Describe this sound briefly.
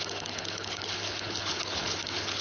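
Upright vacuum cleaner running steadily, its floor head pushed back and forth over a carpet mat and sucking up crunchy debris, which crackles and ticks as the bits are drawn in over the motor's steady hum and rushing air.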